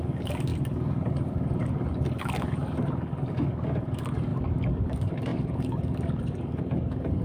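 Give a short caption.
Motorised outrigger fishing boat's engine running steadily, with occasional sharp knocks and clicks and gusts of wind on the microphone.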